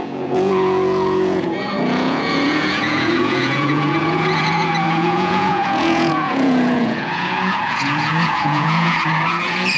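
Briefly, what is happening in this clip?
Car engines revving hard, their pitch climbing and dropping again and again, over tires squealing as cars spin donuts.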